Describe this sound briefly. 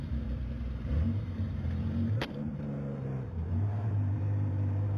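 Porsche 911 R's air-cooled flat-six running at a steady idle.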